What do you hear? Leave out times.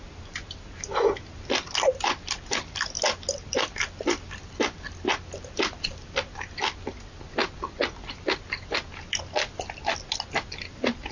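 Close-up chewing of raw spoon worm (fat innkeeper worm) sashimi.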